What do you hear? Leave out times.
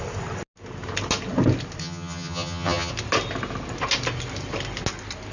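Curry leaves and dried red chillies sizzling in hot oil in a small pan, with scattered clinks and knocks of a spoon and pan.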